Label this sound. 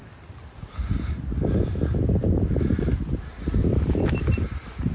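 wind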